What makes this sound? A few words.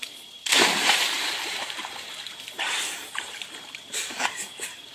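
water splash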